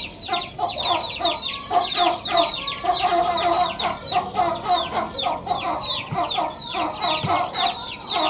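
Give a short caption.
Domestic hen clucking a low, repeated "gog gog gog", the call it makes when settling down to roost.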